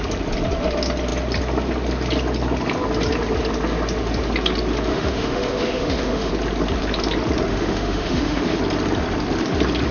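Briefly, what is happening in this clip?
Flour-dredged chicken pieces deep-frying in oil at 350 °F.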